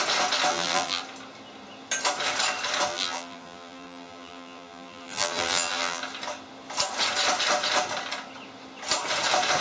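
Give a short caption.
Portable generator's single-cylinder OHV engine, fuelled with hydrogen, cranked over in several short bursts that fail to catch.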